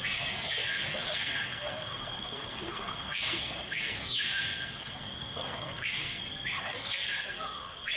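A bird calling again and again, about every three seconds. Each call sweeps up to a high note, holds it for about a second, then drops back down. A faint, steady high tone runs underneath.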